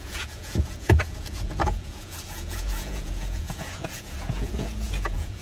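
Brush scrubbing and rubbing on a car's surfaces, with a few sharp knocks, the loudest a little over half a second in.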